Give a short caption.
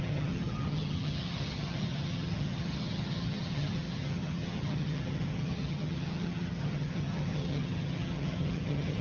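Steady loud roar of a street-stall wok burner under the woks.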